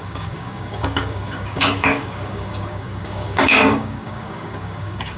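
Handling noise from assembling a homemade slingshot: the leather pouch, rubber strips and frame being worked in the hands, with a few light clicks about a half and one and a half seconds in and one louder sharp snap or knock just before three and a half seconds in.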